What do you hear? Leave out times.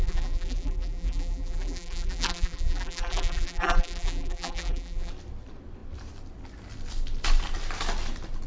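Plastic wrappers of baseball card packs being torn open and crinkled by hand.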